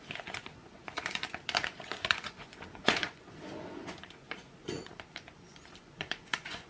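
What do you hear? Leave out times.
Irregular knocks, clicks and short rustles of objects being handled, at uneven intervals and of varying loudness.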